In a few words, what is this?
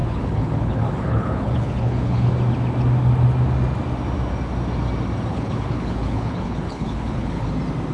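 traffic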